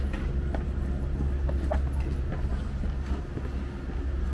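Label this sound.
footsteps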